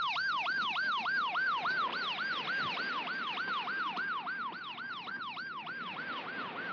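Police car siren in a fast yelp, its pitch swooping up and down about four times a second and slowly fading.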